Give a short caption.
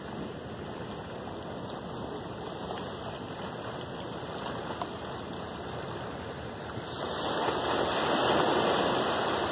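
Small ocean waves breaking and washing up a sandy beach.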